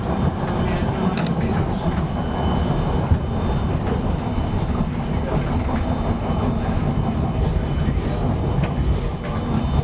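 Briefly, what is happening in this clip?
A moving suburban train: steady rumble of the running gear with irregular clicks and clatter of the wheels over the rails.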